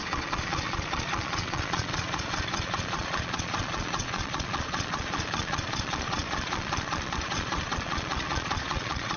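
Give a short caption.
A homemade tractor's engine idling steadily, with an even, rapid chugging beat that holds the same pace throughout.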